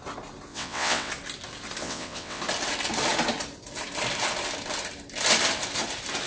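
Cake-mix box being opened and its plastic inner bag crinkling and tearing as it is pulled open; about five seconds in, a louder rush as the dry mix pours into a metal mixing bowl.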